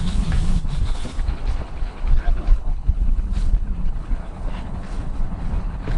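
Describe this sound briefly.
Outboard motor running steadily at trolling speed on an aluminium fishing boat, a low rumble mixed with wind and water noise. A steady low hum from the motor comes through in the later part.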